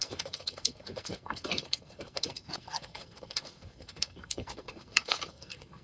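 Close-miked eating of boiled dumplings: chewing, slurping and wet mouth smacks coming as a dense, irregular run of small clicks.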